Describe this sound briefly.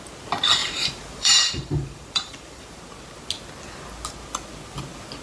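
Spoon clinking and scraping against a large ceramic bowl as curry is scooped up.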